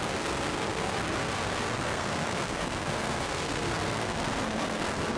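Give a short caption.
Rushing airflow over the microphone of a camera mounted on an RC Wot 4 model plane in flight: a loud, steady hiss.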